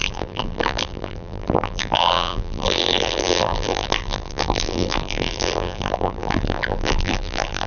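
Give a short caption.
Close-up eating sounds: a person biting and chewing crispy deep-fried pork belly (lechon kawali), with many irregular crisp crunches and wet chewing.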